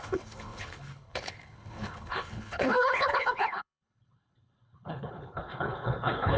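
Small clicks and crinkles of plastic being handled, then a man's loud cry with a wavering pitch about two and a half seconds in. After about a second of silence, a muffled, noisy stretch of indistinct sound.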